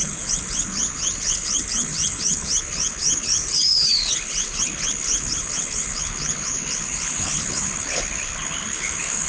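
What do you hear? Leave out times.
Outdoor insect and bird sounds.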